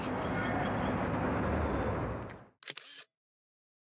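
Steady outdoor road and wind noise that fades out about two and a half seconds in, followed by a brief camera shutter click.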